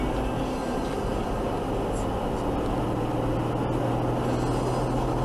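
Car driving on a road, heard from inside the cabin: steady engine and tyre drone with a low hum that grows louder near the end.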